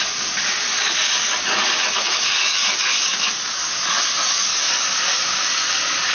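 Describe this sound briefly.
Air carbon arc gouging on a steel truck frame rail: a loud, steady hiss of compressed air over the crackling arc as the bad weld metal and crack are blown out. This gouging prepares the fatigue-cracked rail for an open V butt weld.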